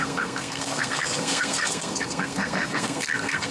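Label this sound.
duck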